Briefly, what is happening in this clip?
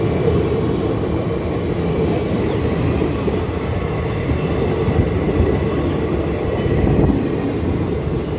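Passenger coaches of an express train rolling past close by: a steady rumble and clatter of steel wheels on the rails.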